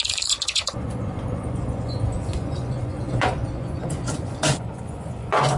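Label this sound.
metal scraping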